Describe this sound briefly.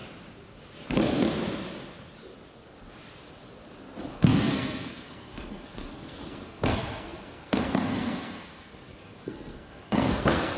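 Bodies landing on tatami mats in aikido breakfalls as partners are thrown.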